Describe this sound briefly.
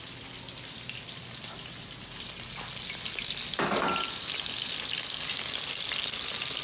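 Shrimp meatball patties shallow-frying in oil in a stainless steel skillet.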